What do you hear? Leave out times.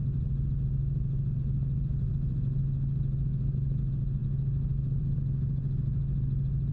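Helicopter in flight heard from inside the cabin: a steady, low drone of engine and rotors that does not change.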